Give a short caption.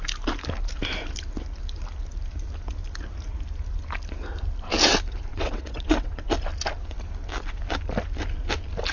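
Close-miked eating of a bowl of cold noodles with chopsticks.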